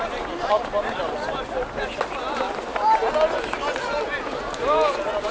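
Spectators talking at once: many overlapping men's voices with no clear words, and a single sharp click about two seconds in.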